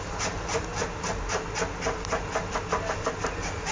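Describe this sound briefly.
Hand fish scaler scraped rapidly along the skin of a whole salmon, stripping the scales.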